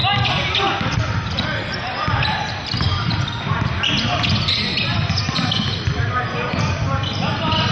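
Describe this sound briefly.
Basketball game play on a hardwood gym floor: a ball dribbling and bouncing in repeated thuds, mixed with players' and spectators' indistinct voices in a large hall.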